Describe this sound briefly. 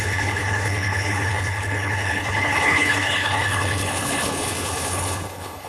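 A diesel-electric locomotive's engine runs loudly as it nears.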